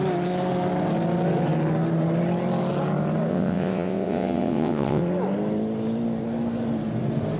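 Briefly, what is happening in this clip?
Engines of several autocross cars revving hard on a dirt track, their pitch climbing through each gear and dropping sharply at the shifts, again and again as the cars race past.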